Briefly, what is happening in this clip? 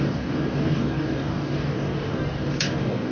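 Steady hum with several fixed tones from the railcar's running air-handling and electrical equipment.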